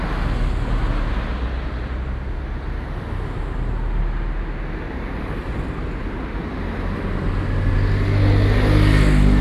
石城復興宮, Dongshi Dist., Taichung City - In front of the temple
In front of the temple, Traffic sound, play basketball, Binaural recordings, Sony PCM D100+ Soundman OKM II